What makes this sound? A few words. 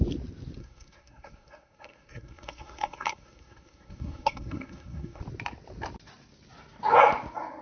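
dog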